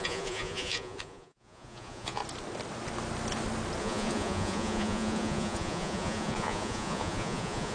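Scattered sharp clicks and ticks as a dog noses through a plastic tray and crunches dry kibble nuggets, over a steady low hum. The sound cuts out briefly about one and a half seconds in.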